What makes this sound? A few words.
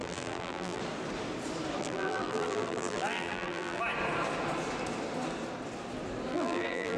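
crowd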